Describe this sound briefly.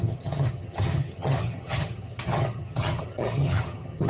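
Wooden spoon stirring stiff, crumbly rock cake dough in a stainless steel bowl.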